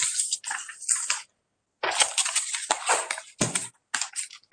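Choppy bursts of rustling and handling noise that cut in and out abruptly, in two stretches with a sudden silence of about half a second between them.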